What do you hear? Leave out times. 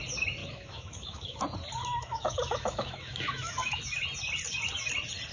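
Hens clucking, fairly faint.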